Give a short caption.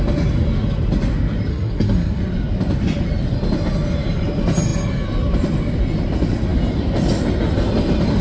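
Double-stack container train's well cars rolling past: a steady low rumble of steel wheels on rail, with a faint steady whine and occasional clicks.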